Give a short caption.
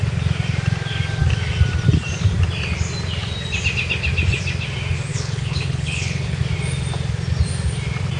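Several birds chirping and calling.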